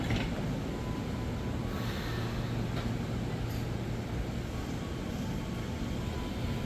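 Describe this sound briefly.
Electric commuter train at a station platform.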